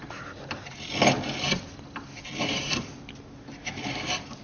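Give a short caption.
Hand gouge carving the bowl of a maple spoon.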